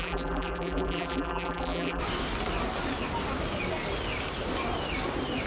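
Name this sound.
bird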